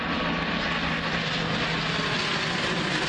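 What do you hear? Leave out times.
ATR twin-turboprop airliner on final approach with its gear down, its engines and propellers making a loud, steady drone as it passes low overhead.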